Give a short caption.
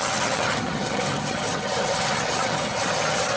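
Caterpillar D6C crawler dozer's diesel engine running under load while it pushes dirt with its blade.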